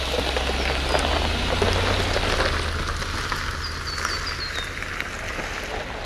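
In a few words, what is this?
van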